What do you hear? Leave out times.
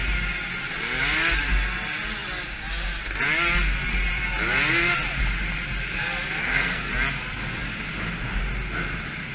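Small DRR 50 youth quad's engine, heard from a camera on the quad, revving up and dropping off again and again as the throttle is worked. A deep rumble runs underneath.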